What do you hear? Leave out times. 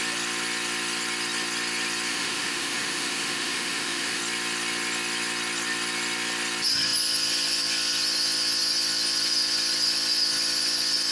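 Pressure washer running steadily.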